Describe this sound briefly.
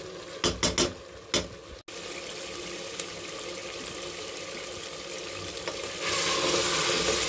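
Mutton, sliced onions and green chillies sizzling in an aluminium pressure cooker while a wooden spoon stirs them, with scattered knocks of the spoon against the pot.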